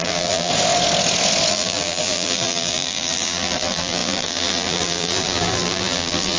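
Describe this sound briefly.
A stream of Vespa and Lambretta scooters riding past one after another, their small engines running and revving.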